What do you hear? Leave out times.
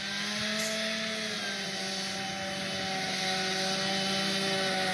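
Vintage Ski Zoom snowmobile's uncovered two-stroke engine, very loud, growing louder as the sled approaches. Its pitch slides down as it comes past.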